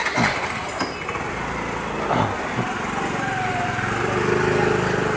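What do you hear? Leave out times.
A motor scooter rides past close by over steady street noise.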